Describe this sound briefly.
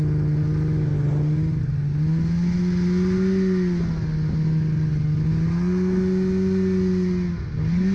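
Polaris RMK snowmobile engine running under way, its pitch rising and falling as the throttle is opened and eased off.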